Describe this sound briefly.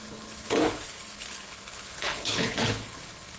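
Egg omelette and pav bread sizzling in oil in a nonstick frying pan as a spatula scrapes under it and flips it over.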